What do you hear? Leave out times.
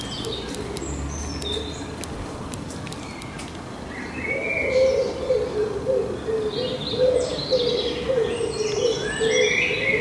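Several songbirds singing and chirping in woodland.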